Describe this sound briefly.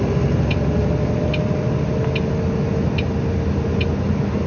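A truck's diesel engine running steadily with tyre and road noise, heard from inside the cab on a rough road.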